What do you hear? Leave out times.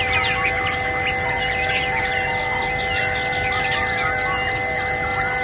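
A chorus of birds chirping and calling.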